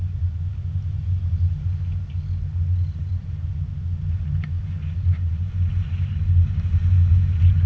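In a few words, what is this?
vehicle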